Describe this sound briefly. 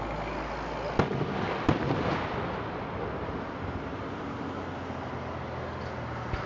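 Aerial fireworks bursting.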